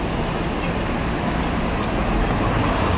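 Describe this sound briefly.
City street traffic.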